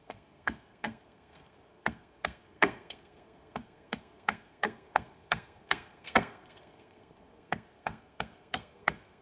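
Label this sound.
hatchet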